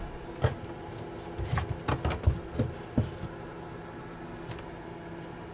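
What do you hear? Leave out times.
A wooden overhead cabinet door opened and a wooden cutting board lifted down and handled: a string of knocks and clacks.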